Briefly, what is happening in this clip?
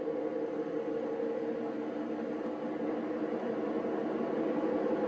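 Fairbanks Morse H-12-44 switcher's six-cylinder opposed-piston diesel engine running steadily as the locomotive approaches and passes close by, growing gradually louder.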